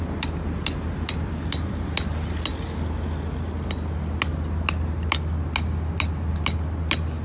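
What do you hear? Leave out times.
Tent pegs being hammered into stony ground.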